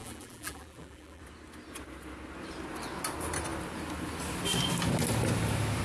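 Light clicks and taps of a desoldered power transistor being worked free of a CRT TV's circuit board by hand, with the loudest cluster about four and a half seconds in, over a faint low hum.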